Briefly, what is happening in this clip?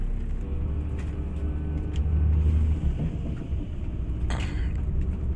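Steady low rumble of a motor vehicle running, swelling and easing at times.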